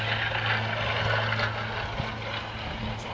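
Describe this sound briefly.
A distant engine drones steadily and low over a rushing background noise.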